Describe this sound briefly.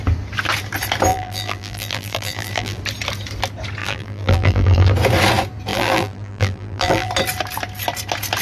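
Liquid being poured and splashed into a glass beaker holding gold-laden filter paper, in several separate spells, with glass and bottle handling clinks and knocks, over a steady low hum.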